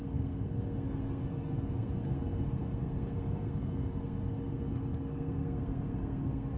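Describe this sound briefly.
Cabin noise in a Boeing 737 airliner on final approach to landing: the jet engines' steady drone and the rush of air past the fuselage, with two steady hum tones.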